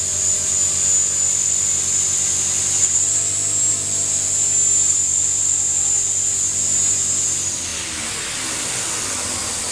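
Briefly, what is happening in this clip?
RC model helicopter running with a high steady motor whine and rotor hum.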